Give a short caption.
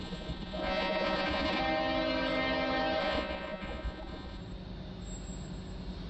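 Leslie RS5T five-chime locomotive horn sounding the grade-crossing signal.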